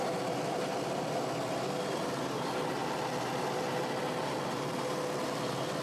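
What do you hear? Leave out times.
Toyota pickup cruising at highway speed: a steady drone of engine and tyres on dry road, heard from inside the cab, with a few steady hum tones and no change in pace.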